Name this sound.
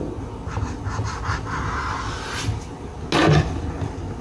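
knife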